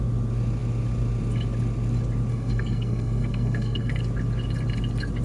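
Thin stream of water from a gooseneck kettle pouring onto coffee grounds in a paper pour-over filter, with light splashing and dripping into the brewer, over a steady low hum.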